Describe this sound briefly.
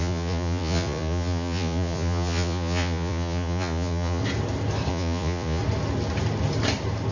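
Fish fillets frying in oil in a skillet: a steady sizzle with frequent small spattering crackles, over a steady low hum, with a wok of vegetables boiling alongside.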